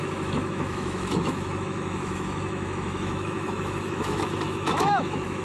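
JCB 3DX backhoe loader's diesel engine running steadily as the backhoe arm digs and lifts earth, with a few faint knocks.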